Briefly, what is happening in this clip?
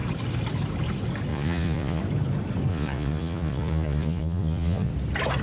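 Water running steadily from a tap into a bathroom washbasin.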